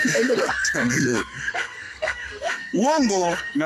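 Men laughing in short chuckles and snickers.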